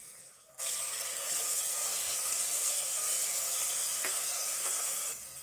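Ginger-garlic paste, ground with vinegar, going into hot mustard oil in a frying pan. It sizzles loudly and suddenly about half a second in, holds steady, and eases off shortly before the end.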